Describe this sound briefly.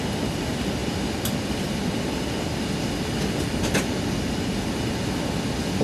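Steady low rumble inside the cabin of an Airbus A380 taxiing: engine noise at taxi power and the landing gear rolling over the taxiway, with a couple of faint clicks.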